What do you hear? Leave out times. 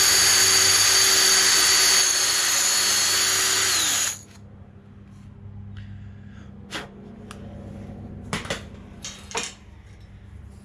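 Cordless drill spinning a wire wheel brush against a rusty carburetor float bowl to scour the rust out.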